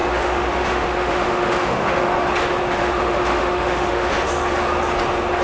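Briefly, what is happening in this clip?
Sneakers landing on a wooden floor during jumping jacks: a long rhythmic run of light ticks and taps, over a steady hum.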